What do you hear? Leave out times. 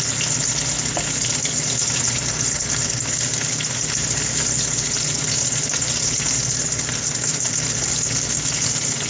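Bluegill and crappie fillets sizzling steadily in a hot nonstick skillet, with light scrapes of a silicone spatula lifting them out. The burner has just been switched off, so the fish is frying on the pan's remaining heat.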